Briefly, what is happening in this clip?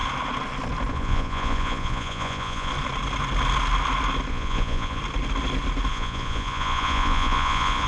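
DN iceboat's steel runners sliding fast over smooth lake ice: a steady low rumble and hiss with a thin, steady whine riding on top.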